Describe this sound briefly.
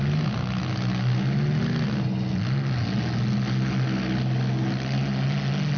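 Several demolition derby cars' engines running and revving at once, their pitches rising and falling against each other.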